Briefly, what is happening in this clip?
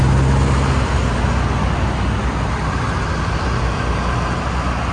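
Road traffic passing on a two-lane highway: trucks and cars drive by one after another, their tyre and engine noise swelling and fading.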